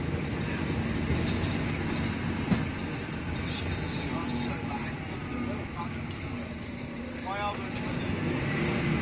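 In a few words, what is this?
bus engine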